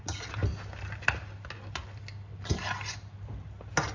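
Kitchen utensil clinking against cookware about eight times at an irregular pace, with a couple of short scrapes, as a finished noodle-and-crab stir-fry is handled.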